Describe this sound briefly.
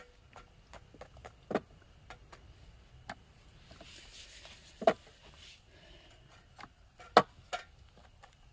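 Knife chopping spring onions: irregular sharp knocks, a few of them louder than the rest.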